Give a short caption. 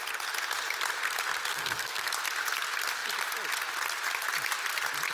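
Audience applauding.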